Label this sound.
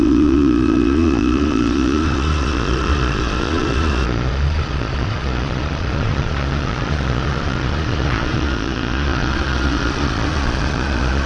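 motorbike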